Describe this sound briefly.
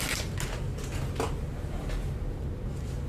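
Foil trading-card pack wrapper being torn open and crinkled as the cards are slid out.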